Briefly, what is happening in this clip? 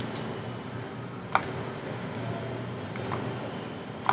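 Computer mouse and keyboard clicking: a dozen or so scattered, irregular single clicks, over a low steady background hum.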